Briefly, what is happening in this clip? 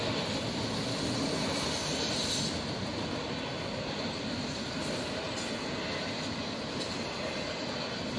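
Freight train of autorack cars rolling past, a steady, unbroken noise of wheels on rail.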